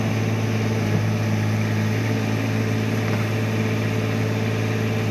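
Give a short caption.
Compact tracked skid steer loader's engine running steadily.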